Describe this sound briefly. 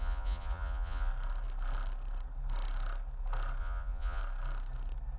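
A sportfishing boat's engines running with a steady, deep drone.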